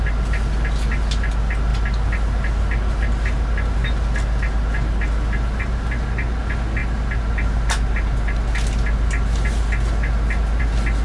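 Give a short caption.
A vehicle engine idles with a steady low rumble, heard from inside the bus cabin.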